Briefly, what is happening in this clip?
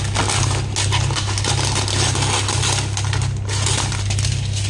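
Baking paper rustling and crinkling as it is handled and cut with scissors around the rim of a pie pan lined with pressed almond-flour crust, with light clinks and taps against the metal pan. A steady low hum runs underneath.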